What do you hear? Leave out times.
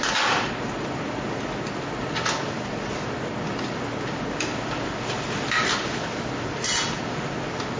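About a dozen short metallic clinks and knocks at irregular intervals.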